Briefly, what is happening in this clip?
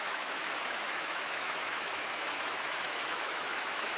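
Mountain stream rushing steadily, with a few faint brief crackles over it.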